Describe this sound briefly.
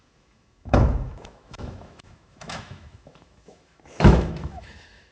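An interior door banged shut.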